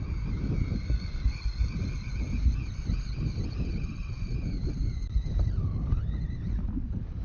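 Electric motor of a Team Associated Pro2 short course RC truck whining as it drives through sand, the pitch rising and falling with the throttle and dipping and recovering about five and a half seconds in, over wind on the microphone.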